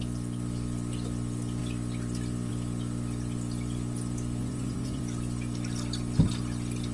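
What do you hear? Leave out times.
Water poured in a steady stream from a pitcher into a filled aquarium, over a steady low electrical hum.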